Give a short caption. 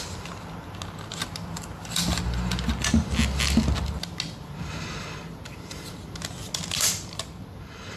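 Lego Technic plastic parts being handled and pressed together: scattered, irregular sharp clicks and snaps.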